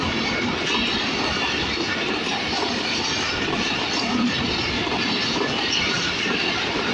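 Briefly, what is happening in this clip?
An express passenger train passing close by.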